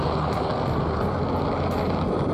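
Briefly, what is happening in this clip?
H0 scale model train running along the track, heard close up from on board: a dense, steady rattling rumble of wheels and mechanism on the rails.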